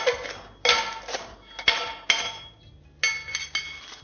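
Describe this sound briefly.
A metal spoon clinking against a hammered copper biryani handi and crinkling its aluminium-foil seal as the foil is pried open after dum cooking: a series of sharp, briefly ringing clinks with rustling between.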